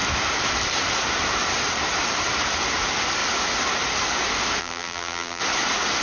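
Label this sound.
rain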